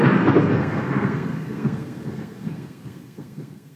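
A rolling rumble of thunder, fading out steadily, with a few faint crackles as it dies away.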